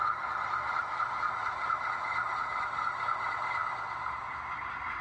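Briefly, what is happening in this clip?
Sound decoder in an HO scale Conrail GE B36-7 model locomotive, playing diesel engine sound through its small speaker as the model runs and switches tank cars.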